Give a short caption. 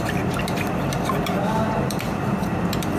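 Steel ladle stirring milk in a steel bowl, clinking repeatedly against the bowl, to break up clumps of soaked sweet basil seeds.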